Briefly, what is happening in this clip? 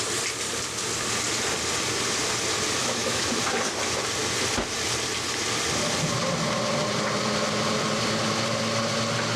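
Countertop blender running, puréeing a green salsa.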